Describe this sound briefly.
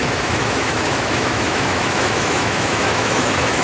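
Rain falling steadily on a tin roof: a dense, even hiss with no single drops or pauses standing out.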